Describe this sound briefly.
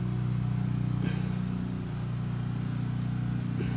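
A steady low mechanical hum from an unseen machine.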